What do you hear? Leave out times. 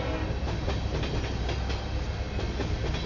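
Freight train of coal cars rolling past: a steady rumble of steel wheels clicking over rail joints.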